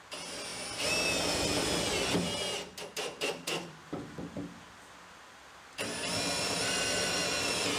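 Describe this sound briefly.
Cordless drill driving 65 mm roofing screws through the steel drawer base into the ute tray.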